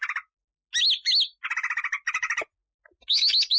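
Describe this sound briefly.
Female cucak hijau (green leafbird) calling in rapid, near-continuous runs of short notes. Clear high chirps alternate with lower, scratchy, chattering notes, broken by brief pauses. This is the female's call used as a lure call.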